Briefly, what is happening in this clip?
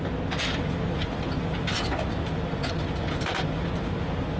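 Metal bar clamps being slid into place and tightened: scattered sharp clicks and clacks.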